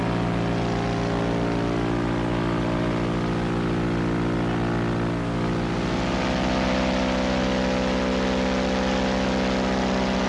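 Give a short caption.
Homemade light aircraft's piston engine running steadily with the propeller turning.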